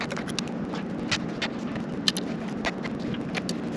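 A dozen or so small, sharp, irregular clicks and taps as the MacBook Pro's tiny bottom-case screws are taken out and set down in a plastic parts tray on the aluminium case, over a faint steady low hum.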